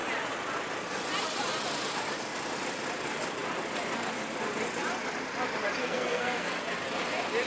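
Steady city-street noise: a constant wash of passing traffic and background voices of people talking.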